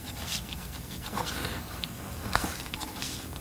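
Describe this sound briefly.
Pencil sketching on watercolor paper: faint, irregular scratching strokes.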